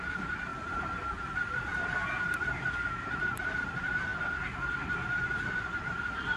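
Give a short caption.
Odakyu 3000 series electric train running along the line, heard from behind the driver's cab: a low rumble of the running gear under a steady high whine that drifts slightly up in pitch.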